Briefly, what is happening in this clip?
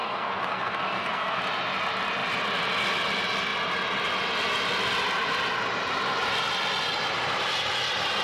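A De Havilland Canada Dash 8-200 twin turboprop is landing, its Pratt & Whitney Canada PW123 engines and propellers making a loud, steady drone.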